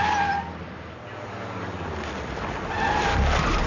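A small pickup truck's engine revving hard as it speeds by, with tires squealing. It fades after a loud pass at the start, then surges again with more squealing near the end.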